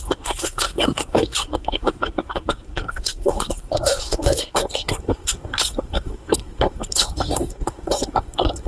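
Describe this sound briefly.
Close-miked chewing and mouth sounds of a person eating braised pork belly with preserved vegetables and rice.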